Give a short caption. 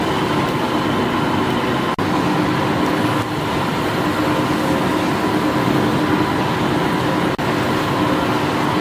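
Several stationary steam engines running together, giving a steady mechanical running noise with a constant high hum and hiss.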